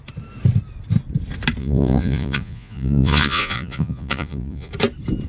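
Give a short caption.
Steel tire irons clanking and scraping against a steel tractor wheel rim as they pry the rear tire's bead off, a string of irregular metallic knocks and clinks.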